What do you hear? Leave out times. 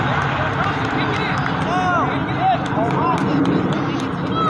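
Distant shouts and calls of young soccer players and onlookers across an open field: many short scattered cries over a steady background.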